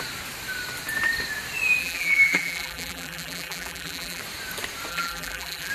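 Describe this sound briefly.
Malabar whistling thrush singing.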